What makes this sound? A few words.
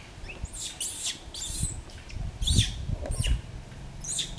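monkey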